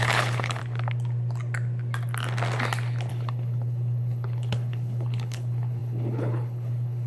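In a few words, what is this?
candy bag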